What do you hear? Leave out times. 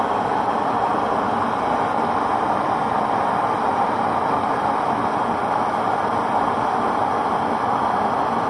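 Homemade burner stove running at full power with a steady, even rushing noise of flame.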